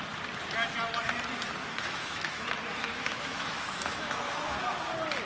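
Indoor ice hockey rink during play: skates scraping and sticks and puck clicking on the ice over a steady rink hum, with indistinct spectator voices calling out about half a second in and again near the end.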